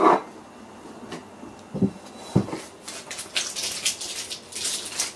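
Handling noise on a computer monitor's plastic back cover: a few dull knocks, then a stretch of scraping and rubbing as it is touched and moved.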